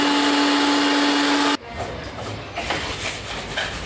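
A hose-fed electric cleaning machine runs loudly with a steady whine as its nozzle is worked over a split air conditioner's indoor coil, cutting off abruptly a little under two seconds in. After that, quieter irregular scrubbing as a plastic AC filter is brushed on a tiled floor.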